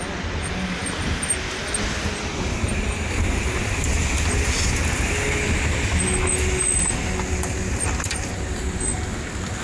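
A car driving slowly over a rough gravel road, heard from inside the car: a steady low rumble of engine and tyres, a little louder from about three seconds in, with a few sharp rattles about eight seconds in.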